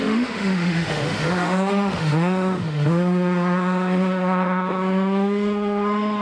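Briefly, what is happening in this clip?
Historic rally cars, among them an Audi Quattro and a Ford Escort, driven hard on a special stage one after another.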